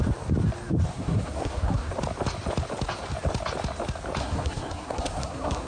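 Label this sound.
horse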